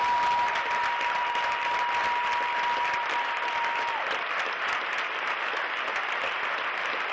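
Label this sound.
applause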